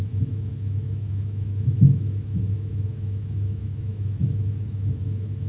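A steady low hum with a few soft low thumps now and then, the strongest about one and a half seconds in.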